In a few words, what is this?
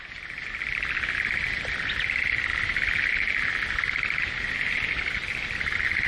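frog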